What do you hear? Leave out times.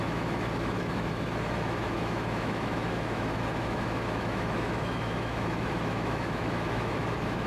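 Fire truck engine running steadily at the scene, a constant low hum under a loud noisy rush.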